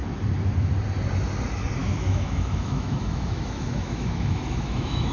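Siemens Combino Plus light-rail tram approaching and passing close by: a steady low rumble, with a hiss of running noise that builds up as it draws near.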